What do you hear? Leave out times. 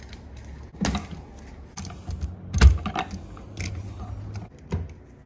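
Irregular sharp clicks and knocks from an electrical receptacle and its wiring being handled and pushed into a metal outlet box.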